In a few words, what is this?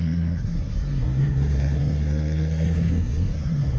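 truck engine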